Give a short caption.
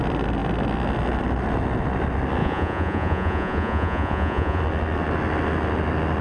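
Paramotor's two-stroke engine and propeller running steadily in flight, heard from the pilot's harness.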